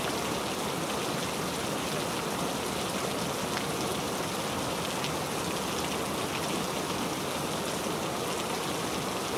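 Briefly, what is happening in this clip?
Steady rain falling, an even hiss with the patter of individual drops.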